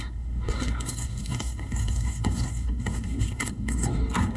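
A stack of football trading cards being handled and thumbed through, with faint scrapes and light ticks as the cards slide over each other. One sharp card snap near the end.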